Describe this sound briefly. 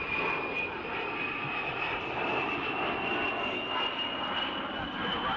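Fairchild A-10 Thunderbolt II jet passing overhead in a display. Its TF34 turbofans make a steady rush of jet noise over a high whine that rises slowly in pitch.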